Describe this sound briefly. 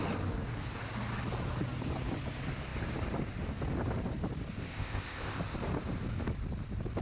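Wind rushing over the microphone of a camera on the outside of a moving van, with the van's engine running as a steady low drone and road noise underneath.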